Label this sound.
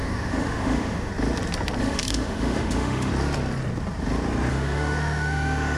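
ATV engine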